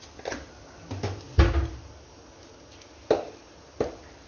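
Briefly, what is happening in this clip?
Kitchen handling noises: a string of sharp knocks and clicks.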